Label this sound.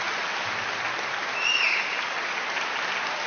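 applause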